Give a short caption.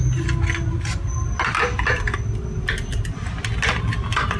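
Irregular clicks and knocks of hard plastic being handled, as a Dyson V10 wall docking station is fitted and pressed against a wall.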